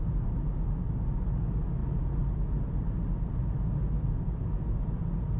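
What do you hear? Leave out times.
2017 VW Golf GTD's 2.0 TDI four-cylinder diesel engine and tyres while driving at a steady speed. The sound is an even, low drone that holds steady throughout.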